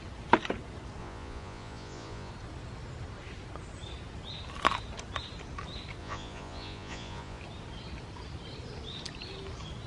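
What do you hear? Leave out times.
Outdoor woodland ambience with small birds chirping now and then, and a scattering of sharp knocks and clinks of cups and containers being handled and set down on a camp table.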